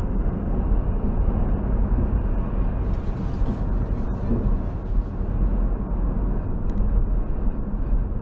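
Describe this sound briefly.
Steady road noise inside a car at highway speed: a continuous low rumble of tyres and engine with wind noise, picked up by a dashcam microphone.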